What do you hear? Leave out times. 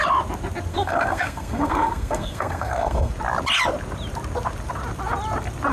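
A flock of domestic chickens clucking as they peck at feed: a steady run of short calls, with a few louder bursts of calling.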